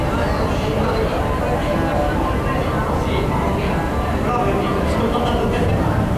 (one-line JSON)
{"title": "Ascolto il tuo cuore, città. I listen to your heart, city. Several chapters **SCROLL DOWN FOR ALL RECORDINGS** - Round Midnight April Friday with pipes sounds in the time of COVID19: soundscape.", "date": "2021-04-16 23:58:00", "description": "\"Round Midnight April Friday with pipes sounds in the time of COVID19\": soundscape.\nChapter CLXVIII of Ascolto il tuo cuore, città. I listen to your heart, city\nFriday, April 16th, 2021. Fixed position on an internal terrace at San Salvario district Turin, at the end I play some plastic and metal pipes (for electrical installation).\nOne year and thirty-seven days after emergency disposition due to the epidemic of COVID19.\nStart at 11:58 p.m. end at 00:15 a.m. duration of recording 16’48”", "latitude": "45.06", "longitude": "7.69", "altitude": "245", "timezone": "Europe/Rome"}